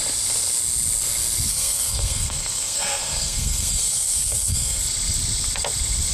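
Summer field ambience: a steady high-pitched insect hiss, with an uneven low rumble underneath and a few faint clicks.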